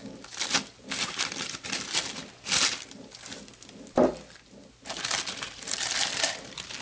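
Plastic packaging crinkling and rustling in repeated bursts as it is pulled off a glass tea mug, with one sharp knock about three and a half seconds in.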